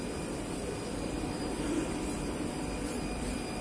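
Madrid Metro 3000-series train at the platform, giving a steady low rumble and hum with a faint high electrical whine.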